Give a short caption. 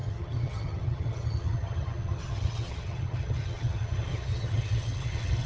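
Double-stack intermodal container cars of a freight train rolling slowly past: a steady low rumble of wheels on rail.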